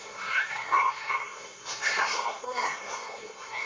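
Indistinct, high-pitched voices in short broken bursts, with rising and falling pitch.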